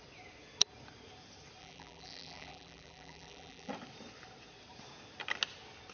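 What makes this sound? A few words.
forest ambience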